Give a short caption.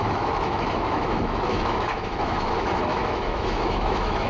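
Mine-train roller coaster cars running along the track: a steady rumble and clatter of wheels on rail.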